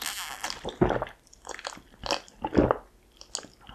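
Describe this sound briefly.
Close-miked drinking of a carbonated Powerade-and-Sprite mix.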